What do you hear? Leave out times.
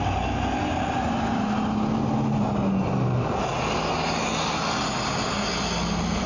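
Fire truck siren held at a steady high pitch alongside a low horn blast.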